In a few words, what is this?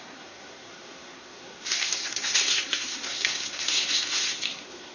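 plastic wrapper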